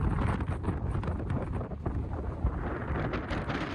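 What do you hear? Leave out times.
Wind buffeting the microphone: a loud, gusting rumble that swells and drops throughout.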